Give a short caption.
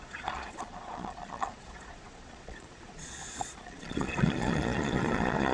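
Underwater scuba breathing through a regulator: hissing inhalations and bubbling, gurgling exhalations, about four slow breaths with gaps between them.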